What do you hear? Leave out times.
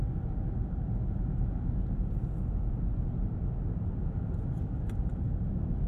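Interior sound of a Land Rover Discovery's 3.0-litre turbodiesel V6 pulling hard under full-throttle acceleration through its eight-speed automatic, heard in the cabin over steady road and tyre rumble.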